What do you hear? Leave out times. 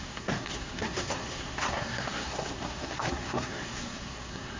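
A hand pressing and rubbing a rubber stamp down onto card stock in a stamp-positioning tool.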